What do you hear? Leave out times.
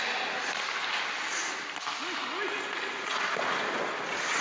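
Hockey skate blades scraping and carving on ice.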